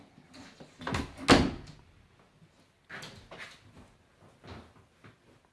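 A dog moving about on a bed, scuffling and rustling the bedding, with a loud thump about one and a half seconds in and softer rustles after it.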